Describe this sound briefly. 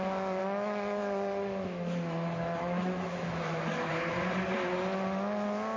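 Mitsubishi Lancer Evolution rally car's engine revving up and down over and over as the car is slid around a tight course on wet, slushy tarmac.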